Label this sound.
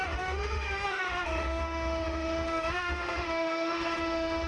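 RC boat motor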